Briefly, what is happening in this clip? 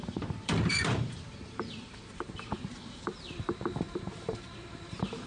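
Scattered small clicks and knocks of hands handling dough over a bamboo tray.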